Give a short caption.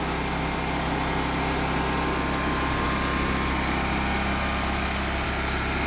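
Vermeer SC372 stump grinder's Vanguard 35 hp V-twin petrol engine running steadily.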